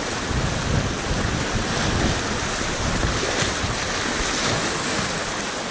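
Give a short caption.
Rushing whitewater of a river rapid, close up from a kayak.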